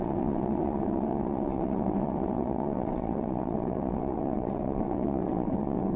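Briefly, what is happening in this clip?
LiAZ 6213.22 articulated bus's diesel engine running, heard from inside the passenger cabin as a steady drone.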